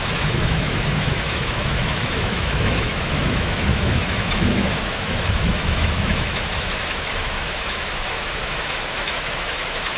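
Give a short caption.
Steady rain falling.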